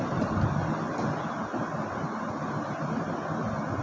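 Steady background noise picked up by the microphone: an even low hiss and rumble with no speech, broken by a couple of faint clicks in the first second or so.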